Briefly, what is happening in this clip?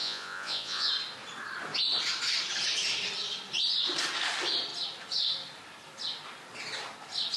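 House sparrows chirping.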